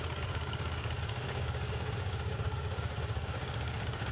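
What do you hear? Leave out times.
Motorcycle engine idling steadily, a low even drone.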